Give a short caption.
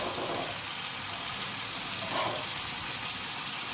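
Blended chilli paste frying in hot oil in an aluminium wok: a steady sizzle.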